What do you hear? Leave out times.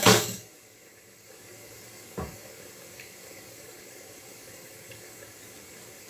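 Kitchenware being handled: scattered knocks and clatters of pots, lids, dishes and utensils, about eight in all.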